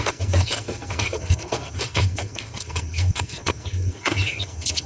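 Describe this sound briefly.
Plastic knife chopping spring onions on a plastic cutting board.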